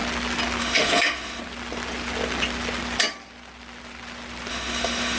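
Light metallic clicks and clinks of snow-plow hydraulic fittings being handled: two close together about a second in, and one sharper click just after three seconds. A faint steady hum underneath cuts off at the last click.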